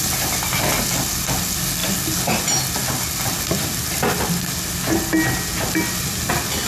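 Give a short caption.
Chopped onions sizzling in oil in a non-stick pot, stirred with a wooden spatula.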